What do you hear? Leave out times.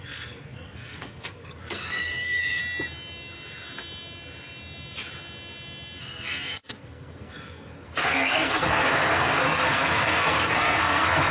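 Mercedes-Benz Actros 2040 truck's V6 diesel engine being started on its first start after an oil change.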